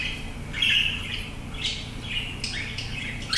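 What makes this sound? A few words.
cockatiel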